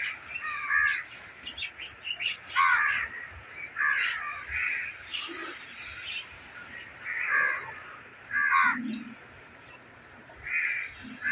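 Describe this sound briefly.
Crows cawing over and over, a string of short harsh calls, often two in quick succession, with brief pauses between.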